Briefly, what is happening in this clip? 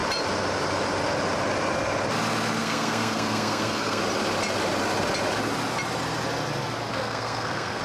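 John Deere farm tractor's diesel engine running steadily, with a few light clicks over it.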